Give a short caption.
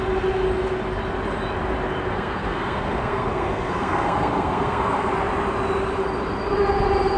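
CN container freight train rolling along the canyon, a steady rumble of railcars with a low tone held throughout.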